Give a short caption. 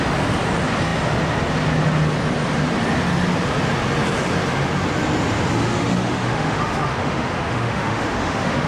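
Steady traffic noise from a busy multi-lane city street, with cars and motor scooters passing.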